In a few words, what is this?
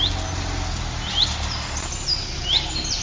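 tractor engine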